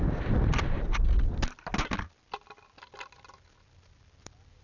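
Wind rushing over the onboard camera of a descending model rocket, then a cluster of hard knocks and cracks about one and a half seconds in as the rocket hits gravel ground on landing, followed by a few light clicks.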